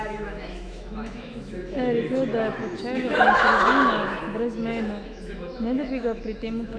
sonic fragment from 45m59s till 52m15s